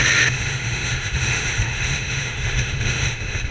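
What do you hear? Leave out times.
Wind rushing over a skier's camera microphone while skis slide and scrape on hard-packed snow during a downhill run, growing louder as speed builds.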